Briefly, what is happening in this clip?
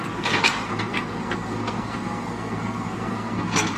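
JCB 3DX backhoe loader's diesel engine running steadily as the backhoe digs in wet soil.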